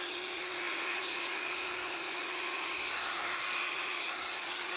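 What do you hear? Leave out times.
Small electric air pump for inflatable pools, just repaired, switched on and blowing air.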